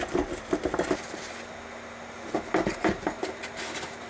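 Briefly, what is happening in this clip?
Kitchen prep sounds: a knife cutting thick bread on a wooden cutting board with many quick knocks, and clinks of dishes and a glass bowl.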